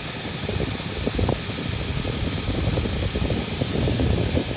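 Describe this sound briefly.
Electric air blower running steadily as it inflates an inflatable floating deck, a continuous fan hiss, with irregular low rumbling and a few knocks over it.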